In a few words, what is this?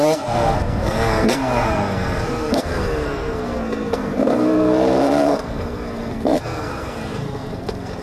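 dirt bike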